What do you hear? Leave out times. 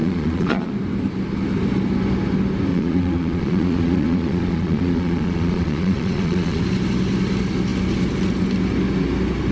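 Kobelco SK200 hydraulic excavator's diesel engine running steadily under working load while it digs and swings, its note shifting as the load changes. Three sharp knocks are spread through it.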